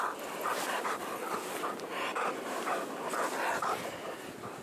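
Chesapeake Bay Retriever panting hard, in quick breaths about three a second, winded from plowing through deep snow.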